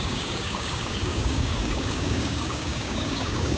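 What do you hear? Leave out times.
Released water running and trickling across gravel and grass.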